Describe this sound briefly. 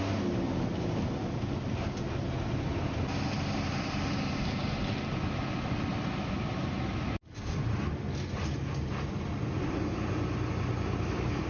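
An old bus's diesel engine running under load as the bus drives along.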